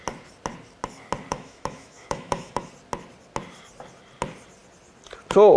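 Pen stylus ticking and scratching on the glass of an interactive display board while handwriting a word: a run of short, sharp ticks, about three or four a second, that stops about four and a half seconds in.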